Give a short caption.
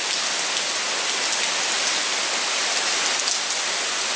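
Heavy rain falling steadily, a dense even hiss of hurricane rain.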